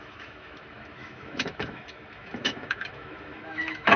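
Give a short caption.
Metal tool clicking and clinking against the number 4 injector fuel-line fitting of a diesel engine as it is worked loose or tightened, a few sharp knocks.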